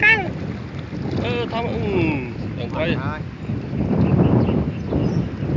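Wind rumbling on the microphone, strongest in the second half, with short fragments of men's voices in the first half.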